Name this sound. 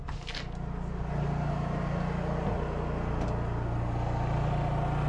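engine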